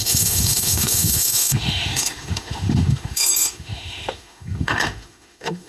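Water running and splashing as cleaned fish are rinsed in a plastic bucket, cutting off about one and a half seconds in. Then scattered knocks and a brief rattle as the bucket and fish are handled.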